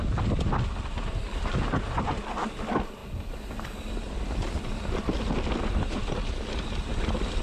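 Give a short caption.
Mountain bike descending rough dirt singletrack: wind buffets the camera microphone over a steady low rumble, with near-constant clatter and knocks from the bike and its tyres on the bumpy dirt.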